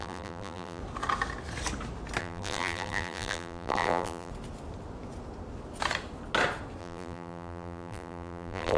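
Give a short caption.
Unboxing handling noises: irregular taps, clicks and short rustles of cardboard packaging and a phone case being handled, with a few sharper knocks.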